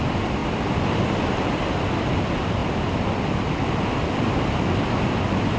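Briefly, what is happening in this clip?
Steady rush of wind over the microphone of a flex-wing microlight trike in powered flight, with the engine and propeller blended into the noise.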